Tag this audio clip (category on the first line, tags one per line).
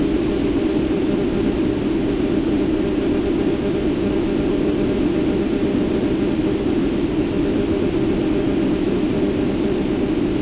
Soundscapes > Nature
soundscape
raspberry-pi
nature
field-recording
modified-soundscape
phenological-recording
alice-holt-forest
weather-data
artistic-intervention
natural-soundscape
data-to-sound
Dendrophone
sound-installation